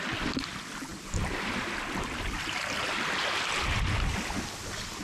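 Water hissing along a Westsail 32 sailboat's hull as she sails in light air, with wind buffeting the microphone in low rumbles, strongest about three and a half seconds in. A small knock sounds near the start.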